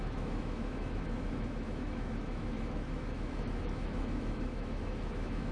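Steady, loud machinery drone with a low engine-like hum and no sudden changes.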